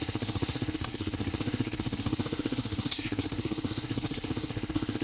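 Honda ATC 250SX three-wheeler's four-stroke single-cylinder engine idling steadily, with an even, unchanging beat.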